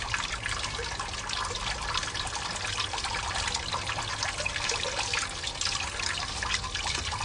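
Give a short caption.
Water circulating and churning in the bowl of a GoldenShark 12V blue-bowl gold concentrator, run by a battery-powered pump set low.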